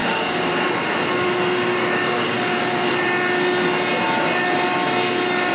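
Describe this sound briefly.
Steady hum of running pressroom machinery: a low drone tone with a few higher steady tones over an even noise bed, with an occasional faint click.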